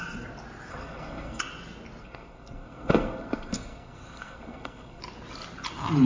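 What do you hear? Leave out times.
Close-up eating sounds: chewing and biting, with scattered small smacks and clicks.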